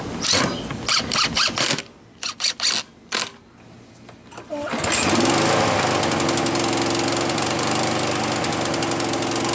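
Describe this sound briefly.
A few sharp clicks and knocks.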